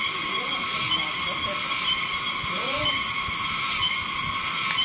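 A loud, steady chorus of forest insects: a dense, high, ringing buzz of many layered tones with a faint pulse about once a second.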